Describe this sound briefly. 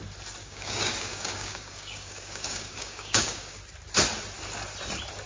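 Leafy sapling branches rustling and swishing as the cut sapling is handled and dragged through the brush.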